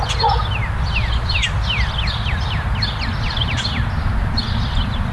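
Birds chirping: a quick run of short falling chirps, about three to four a second, over a steady low outdoor rumble.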